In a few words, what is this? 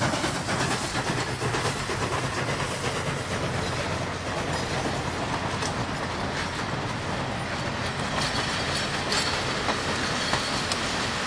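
train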